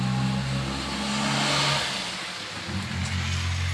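A low, steady engine-like hum that shifts down to a lower pitch between two and three seconds in, with a faint hiss above it.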